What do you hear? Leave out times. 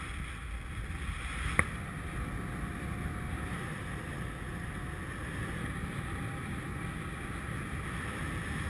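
Wind rushing over an action camera's microphone in paraglider flight: a steady low rumble of airflow that swells and eases a little, with three brief clicks.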